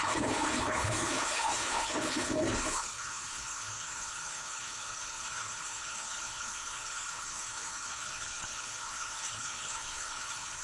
Sound effects > Objects / House appliances
WATRPlmb-Samsung Galaxy Smartphone, CU Toilet Flush, Air Tank Fill 01 Nicholas Judy TDC
A toilet flushing.
air-tank, fill